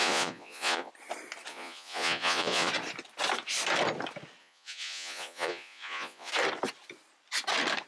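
A 2022 Chrysler Pacifica's Stow 'n Go second-row seat being folded into its floor bin: the plastic bin lid handled and the seat latched down, a series of irregular clunks, knocks and rustles of plastic and upholstery.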